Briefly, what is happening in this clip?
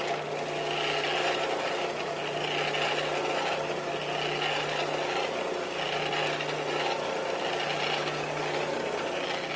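Drill press running with a homemade oscillating spindle mechanism driven by polyurethane round belting, rattling steadily.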